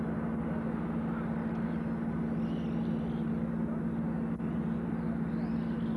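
A steady low hum throughout, with faint rising and falling whines of radio-control racing cars about two and a half seconds in and again near the end.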